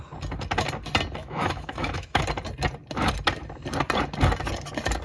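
Rapid, irregular light clicks and rattles of a toy train dump car's metal bin and frame being handled and moved.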